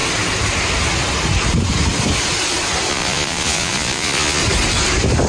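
Hurricane wind gusting hard and buffeting the phone's microphone: a loud, rough rush with a heavy low rumble, rising near the end.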